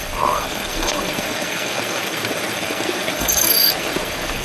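Steady rain falling in conifer forest, water dripping from wet branches, with a few sharp drip clicks and two brief chirps in the first second or so.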